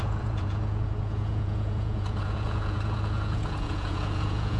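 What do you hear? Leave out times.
Tow truck engine running steadily, its low hum stepping up and down several times as the hydraulic wheel-lift is worked, with a number of sharp metal clanks as the lift is set under the car and raises its front end.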